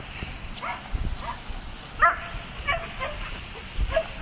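Dog barking repeatedly in short, high-pitched barks, several in quick succession, the loudest about two seconds in.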